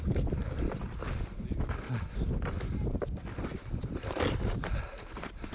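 Wind buffeting the microphone, a heavy uneven low rumble, over crunching snowshoe steps in snow.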